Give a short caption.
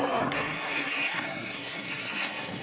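Rebellion Lola B12/60's Toyota 3.4-litre V8 racing engine at high revs passing close by at speed.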